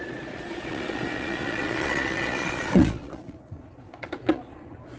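Strong wind whistling through the gap of a cruise-ship cabin's open balcony door: a steady high whistle over rushing air that grows louder. About three seconds in the door shuts with a thud and the whistle stops, leaving a few small clicks.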